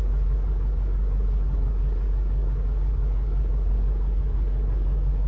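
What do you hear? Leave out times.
Light floatplane's piston engine and propeller running steadily, heard from inside the cabin as a loud, even, low drone while the plane taxis on the water.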